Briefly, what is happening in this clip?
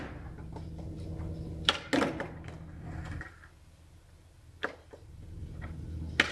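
Plastic oil filter housing cap of a Toyota Prius being unscrewed by hand and drawn out from under the engine: scattered clicks and knocks of plastic on the car's underbody.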